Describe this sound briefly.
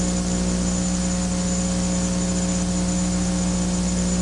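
Steady electrical mains hum with a faint hiss beneath it, unchanging throughout.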